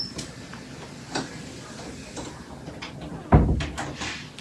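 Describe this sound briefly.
Scattered faint clicks and knocks.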